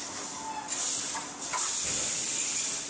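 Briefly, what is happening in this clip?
Automatic wire mesh panel welding machine running through its cycle.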